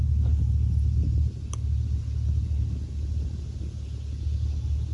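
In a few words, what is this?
boat engine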